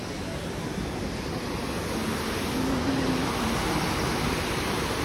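Water rushing and splashing down a low spillway in a theme-park water feature, a steady wash of noise.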